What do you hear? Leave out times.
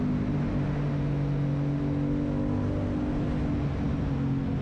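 Aprilia Dorsoduro 750's V-twin engine running at a fairly steady note while the bike slows down, heard from the rider's seat inside a road tunnel.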